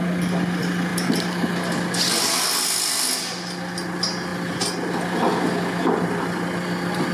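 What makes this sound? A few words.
engine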